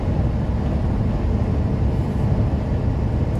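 Steady low rumble inside the cab of a semi-truck cruising at highway speed: engine drone and road noise.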